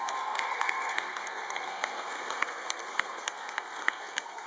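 Audience applauding, with many separate claps standing out; the applause gradually thins and fades.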